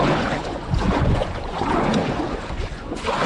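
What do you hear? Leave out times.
Kayak paddling: paddle strokes splashing in the water against heavy wind buffeting on the microphone.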